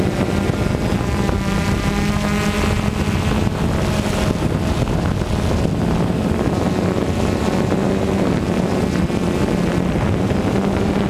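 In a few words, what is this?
drone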